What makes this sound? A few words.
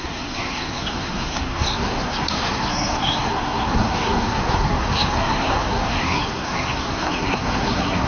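birds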